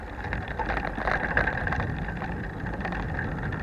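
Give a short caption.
Bicycle rolling over cobblestones, picked up by a bare action camera clamped to the handlebars: a constant rumble and rattle from the tyres and frame, jolted by many small knocks from the stones.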